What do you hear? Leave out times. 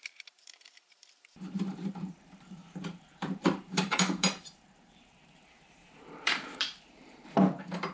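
Light metallic clicks and clatter from a screwdriver and small screws and parts being handled on a vintage stereo receiver's metal chassis.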